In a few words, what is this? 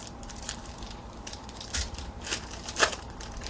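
card pack wrapper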